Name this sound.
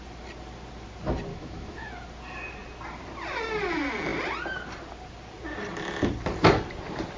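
door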